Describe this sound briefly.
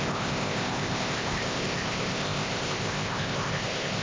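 Water rushing steadily through a canal lock, with a faint low hum underneath.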